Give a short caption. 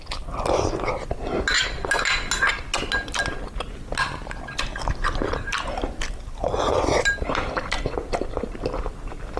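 Close-up eating sounds: a person chewing mouthfuls of soft stuffed cucumber and rice, with a metal spoon clinking against a ceramic bowl many times.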